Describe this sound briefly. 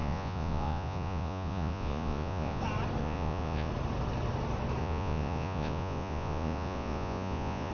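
Engine rumble and road noise from a vehicle in slow-moving city traffic.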